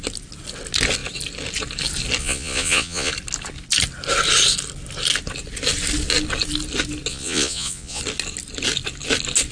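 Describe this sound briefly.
Close-miked eating: chewing with repeated crunching bites of crisp food.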